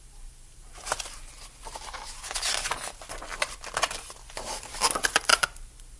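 Pages of a hardcover picture book being turned and the book handled: a run of papery rustles and flaps starting about half a second in, loudest near the end.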